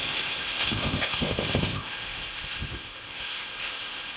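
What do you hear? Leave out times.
Egg and Chinese chives stir-frying in a cast iron wok: a steady sizzle, with a metal spatula scraping and clacking against the pan.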